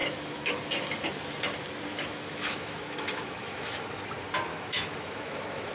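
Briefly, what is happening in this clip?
Metal tongs clicking and tapping against a Weber kettle grill's grate and crab shells as blue crabs are arranged on it.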